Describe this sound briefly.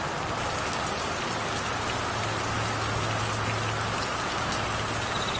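Steady rain falling on trees and grass.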